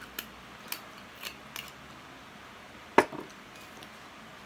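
Small clicks and taps as a glass soju bottle's cap is handled, then a sharp knock about three seconds in, with a couple of lighter knocks just after, as the bottle is set down on the table.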